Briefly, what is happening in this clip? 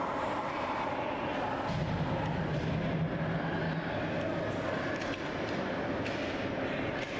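Ice hockey play in an indoor rink: a steady wash of skates on ice, with many sharp clacks of sticks and puck, and indistinct voices calling out, all echoing in the arena.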